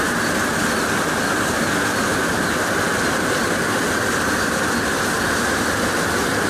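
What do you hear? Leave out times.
Heavy rain pouring down in a steady, loud downpour.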